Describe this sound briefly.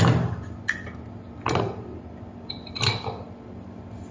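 Plastic case of a mobile phone charger being pried apart with a screwdriver and a hobby knife: an irregular series of sharp clicks, cracks and knocks of plastic and steel tools.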